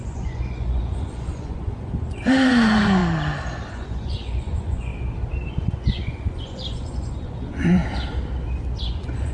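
A woman's long, breathy sigh, falling in pitch, about two and a half seconds in. Faint bird chirps come and go in the background.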